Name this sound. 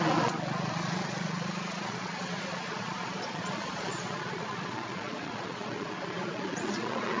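traffic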